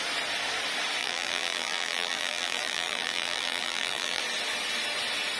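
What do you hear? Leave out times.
Band sawmill running with its blade cutting lengthwise through a large teak log: a steady, even sawing noise.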